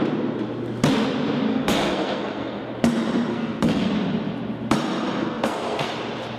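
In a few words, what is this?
sword on shield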